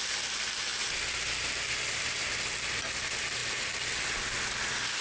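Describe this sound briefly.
Pasta sauce sizzling and bubbling in a pan on a gas burner, a steady hiss.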